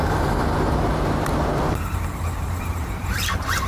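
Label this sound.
ambient noise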